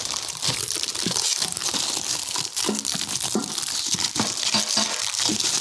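Clear plastic bag crinkling and rustling without a break as it is pulled and worked off a stainless steel mixing bowl.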